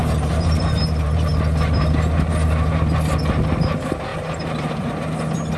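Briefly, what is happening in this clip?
Heavy diesel earthmoving machinery (a Komatsu bulldozer working with dump trucks) running steadily with a deep engine drone.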